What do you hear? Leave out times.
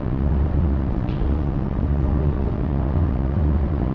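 Railway station concourse ambience.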